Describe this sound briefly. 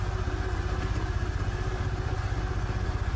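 Honda Air Blade 110 scooter engine running steadily, loaded by its charging regulator feeding the battery and lighting a bank of test bulbs.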